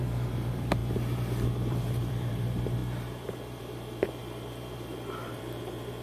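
Steady low electrical hum with a faint noisy background that drops a little about two and a half seconds in. Two faint taps come about half a second in and about three and a half seconds in.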